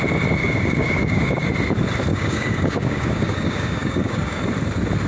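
Steady running of a slow-moving vehicle's engine, with wind rumbling on the microphone as the vehicle keeps pace just ahead of a group of runners.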